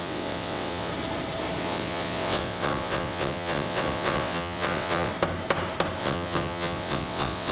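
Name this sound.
power hammer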